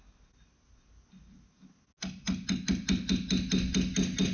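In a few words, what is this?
hammer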